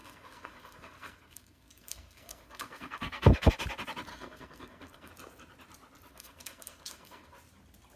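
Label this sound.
dog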